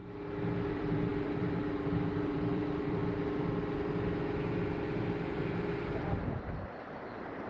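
Steady mechanical hum of running machinery: two held tones over a pulsing low throb. It stops about six seconds in, leaving a duller background hum.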